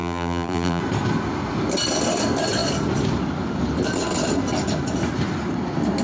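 Tram passing over a level crossing: a steady rumble of wheels on rail, with three short bursts of high hissing noise about one and a half, four, and six seconds in, the last the loudest.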